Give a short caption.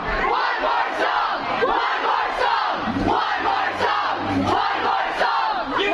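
Concert crowd cheering and screaming, many voices overlapping.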